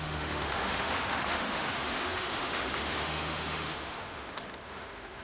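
Car driving: steady road and engine noise with a low hum, dying down over the last two seconds as the car slows to a stop.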